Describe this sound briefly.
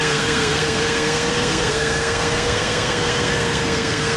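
Onboard sound of a micro sprint car's engine running hard through the laps of a dirt-oval race.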